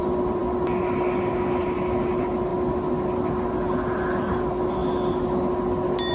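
Steady hiss with a constant low hum of room background noise. Just before the end, a bright ringing tone with overtones comes in.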